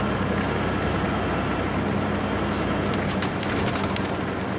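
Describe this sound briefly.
Road noise inside a moving vehicle.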